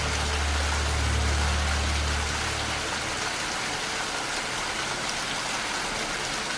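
Steady rain, an even hiss of falling drops. A low steady hum underneath stops about halfway through.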